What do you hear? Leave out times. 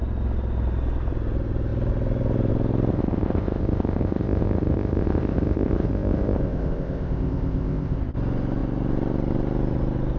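Honda Africa Twin CRF1100L's parallel-twin engine running under way.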